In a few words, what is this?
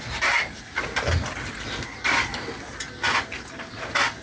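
piglet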